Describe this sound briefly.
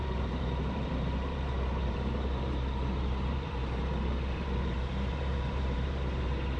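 LKT 81 Turbo skidder's diesel engine running steadily under load while it drags a bundle of oak logs.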